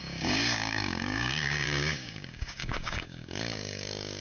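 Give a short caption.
Dirt bike engine revving on a motocross track, its pitch climbing and dropping again and again with throttle and gear changes.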